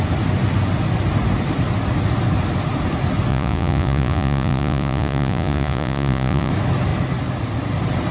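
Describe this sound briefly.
Fire trucks' diesel engines idling, a steady low rumble.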